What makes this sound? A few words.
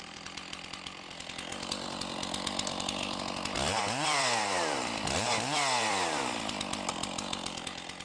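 chainsaw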